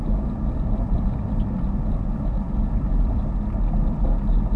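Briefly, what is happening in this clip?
Car engine and tyre noise heard from inside the cabin while driving along a narrow road, a steady low rumble.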